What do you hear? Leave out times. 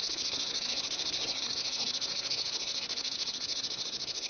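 Dense chorus of insects.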